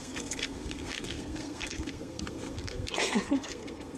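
Footsteps on dry garden soil with faint scattered clicks and rustles, and a short pitched sound a little over three seconds in.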